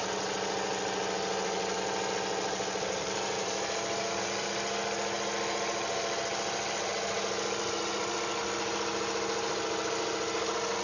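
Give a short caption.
Mercedes-Benz W196's 2.5-litre straight-eight racing engine idling steadily as it warms up.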